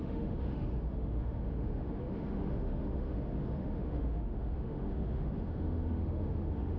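Steady engine and road rumble heard from inside a moving car's cabin, with tyre hiss on a wet road.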